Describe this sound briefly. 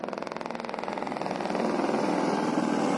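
Helicopter in flight, its rotor and engine running steadily.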